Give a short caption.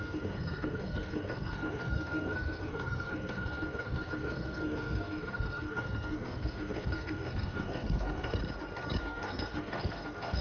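Fully automatic KF94 mask making machine running: a fast, even mechanical clatter as its stations cycle, over a steady high tone.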